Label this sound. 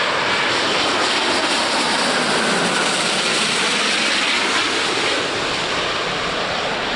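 jet airliner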